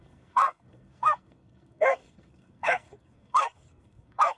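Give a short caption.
Australian shepherd–border collie mix dog barking while swimming in the sea.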